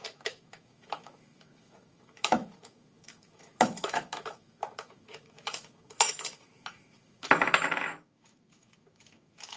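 Irregular metal clicks and clinks of a T socket wrench working the lock nuts of a chainsaw's bar and chain cover, and of the nuts and tool being handled and set down, with a longer metallic rattle about seven seconds in.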